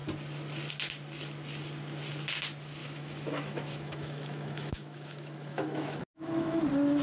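Plastic bubble wrap crinkling and crackling as a child crumples it, with a few sharp snaps, over a steady low hum. The sound cuts off suddenly near the end.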